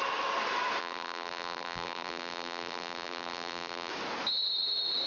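Referee's whistle: two shrill blasts close together near the end, the second longer, over a steady background of voices and noise.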